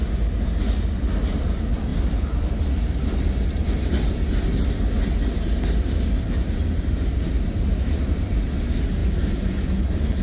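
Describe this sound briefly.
Freight cars of a Norfolk Southern manifest train rolling past at close range: a steady, loud low rumble of steel wheels on the rails, with scattered clicks and rattles from the cars.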